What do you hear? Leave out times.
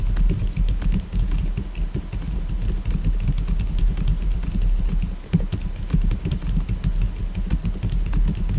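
Fast, steady typing on a small custom mechanical keyboard (Delilah) with a stacked acrylic case and POM plate, fitted with Bobagum switches that are lubed with 205g0 and filmed, and HuB keycaps.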